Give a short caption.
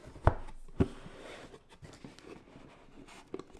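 Cardboard box packaging being handled and opened by hand: irregular scraping, rustling and tearing as flaps and sleeves are pulled apart, with sharp taps and knocks of cardboard in between.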